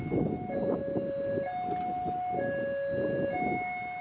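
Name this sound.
crossing alarm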